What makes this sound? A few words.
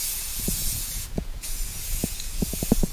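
spray can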